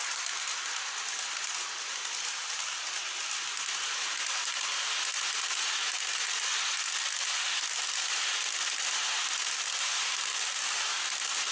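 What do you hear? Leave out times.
Model trains rolling along plastic elevated track: a rapid, steady clicking of the wheels over the rail joints over a light rolling hiss, as the 14-series coach models pass.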